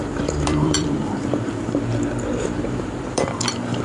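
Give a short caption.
Metal spoon clinking and scraping against a ceramic bowl as meatballs and broth are scooped, in several separate sharp clinks, with close-miked chewing between.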